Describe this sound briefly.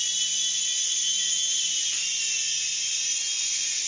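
Small indoor RC helicopter's electric motors and rotor whining at a high pitch in flight.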